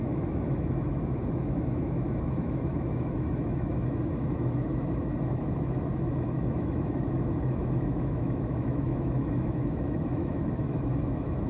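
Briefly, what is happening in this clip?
Steady jet engine and airflow noise inside an airliner cabin in flight: an even, loud low drone with a faint steady whine above it.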